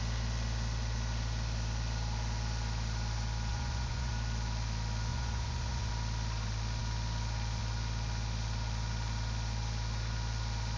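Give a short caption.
Old 16-horsepower Kubota compact tractor's engine running steadily under load while pulling a two-bottom moldboard plow through the soil, working hard because the plow is digging in deep.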